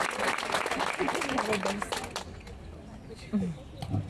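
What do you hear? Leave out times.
Audience clapping.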